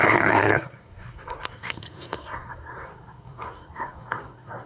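Belgian Malinois giving a loud, drawn-out, wavering vocalization, a playful growl, that cuts off abruptly less than a second in. After it come only faint scattered clicks and small brief sounds.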